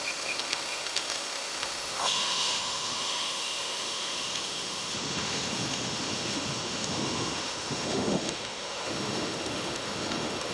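Touring bicycle ridden along a path: a fairly quiet, steady hiss of tyres rolling and moving air.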